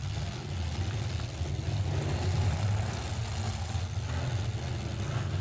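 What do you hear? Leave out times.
Engines of many demolition-derby pickup trucks, vans and SUVs running together in a loud, steady din.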